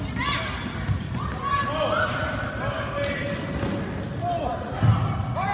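Sneakers squeaking in short chirps on a gym floor during an indoor youth soccer game, mixed with children's shouts echoing in the hall, and a dull thud about four and a half seconds in.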